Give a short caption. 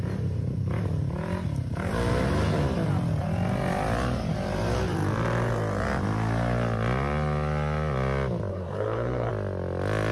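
Off-road motorcycle engine revving up and down as the bike works along a muddy dirt trail.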